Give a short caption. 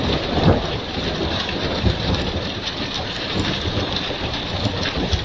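Heavy rain falling, picked up by a security camera's microphone.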